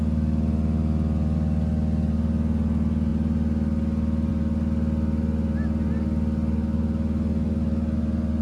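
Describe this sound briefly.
Single-engine floatplane's piston engine and propeller, heard from inside the cabin.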